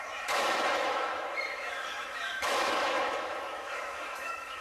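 Two shotgun shots about two seconds apart, the first about half a second in, each with a long fading echo.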